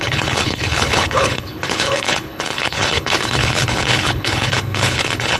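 Stick-welding arc from a Makita MMA-400 inverter welder set to its full 400 amps, crackling steadily as the electrode burns onto a steel bar, with a few brief breaks.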